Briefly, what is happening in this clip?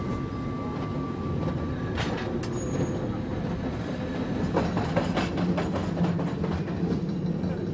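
San Francisco cable car riding along its street tracks: a steady rumble and clatter.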